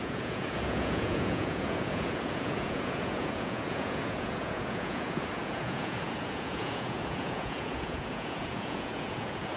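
Steady rush of sea surf breaking on rocks.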